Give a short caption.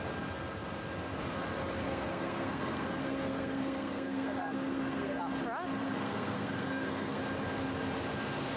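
VIA Rail GE P42DC diesel locomotive running while the train stands at the platform.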